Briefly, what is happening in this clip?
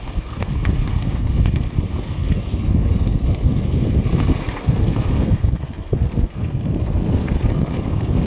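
Wind buffeting an action camera's microphone while a mountain bike rolls along a gravel dirt road, its tyres crunching over loose stones and the bike rattling over bumps.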